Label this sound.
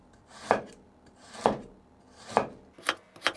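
kitchen tap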